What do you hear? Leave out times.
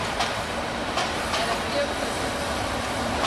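Intercity passenger coaches rolling past on the track, their wheels clicking over the rail joints in pairs as each bogie crosses.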